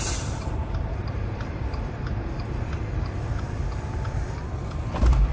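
Car heard from inside the cabin, a steady low rumble of the running engine with a few faint clicks; a car door thumps shut once about four and a half seconds in.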